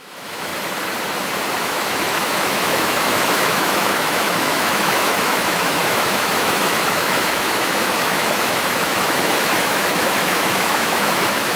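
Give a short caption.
Water rushing over rocks in a stream.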